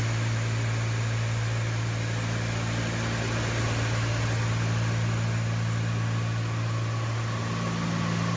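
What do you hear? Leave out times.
Cessna 310's twin piston engines and propellers heard from inside the cabin in cruise flight: a steady low drone whose upper tone wavers slowly and regularly.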